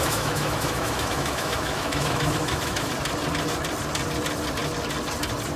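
Steam traction engine running and turning the belt drive for a sawmill: a steady rhythm of exhaust beats and motion-work clatter, several to the second. Steam hiss at the start dies down after the first moments.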